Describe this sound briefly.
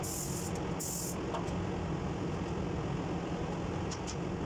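Steady rush of air in an automotive paint spray booth, from the booth's airflow and a paint spray gun.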